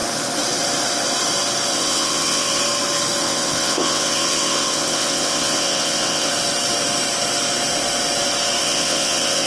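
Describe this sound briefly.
RevAir reverse hair dryer running steadily on speed setting 2: its suction motor pulling air through the hose and wand makes a constant vacuum-like whoosh with a faint steady whine, as it draws wet hair into the wand and dries it with unheated air.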